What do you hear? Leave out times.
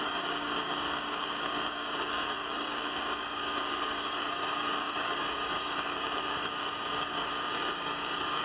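Timberking 2000 band sawmill running steadily, its engine and band blade sawing through an eastern white pine log.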